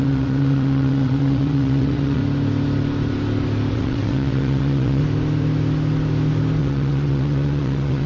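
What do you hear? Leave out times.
Boat outboard motor running at a steady cruising speed.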